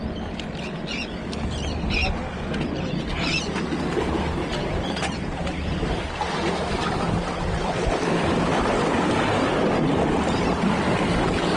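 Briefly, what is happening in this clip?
Sea waves washing and splashing against the boulders of a rock jetty.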